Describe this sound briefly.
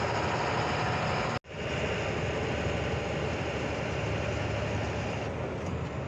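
Truck engine and road noise heard from inside the cab while driving, a steady rumble with faint humming tones.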